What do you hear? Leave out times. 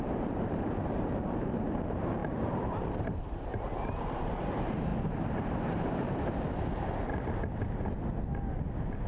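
Airflow buffeting the microphone in flight under a tandem paraglider.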